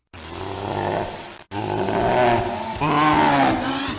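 A deep monster roar from a horror version of Squidward. It comes in two long stretches, broken by a sudden cut about one and a half seconds in.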